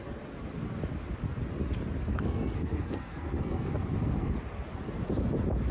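Wind buffeting the microphone outdoors: an uneven low rumble that rises and falls in gusts, with a brief thump near the end.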